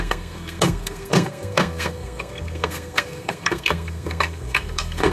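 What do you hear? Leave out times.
Screwdriver turning a small screw into a wire terminal in a plastic radio case: a run of sharp, irregular clicks and ticks.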